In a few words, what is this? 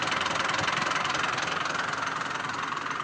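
tractor engine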